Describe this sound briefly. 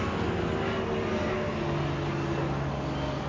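Steady background traffic noise: vehicle engines droning.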